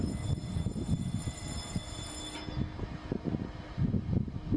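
ALCO 251 sixteen-cylinder diesel engine of a WDM-3A locomotive starting up, with an uneven low chugging. A high steady whine over it cuts off about halfway through.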